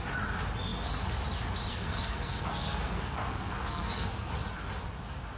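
Small bird calling: a quick run of short, high chirps, each falling in pitch, then two more a little later, over a steady low outdoor hum.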